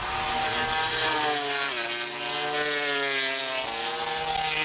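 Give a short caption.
1000 cc MotoGP race bikes at full throttle on track. The engine note climbs in pitch and drops back again and again, like bikes accelerating through the gears, and it rises and fades as several bikes go by in turn.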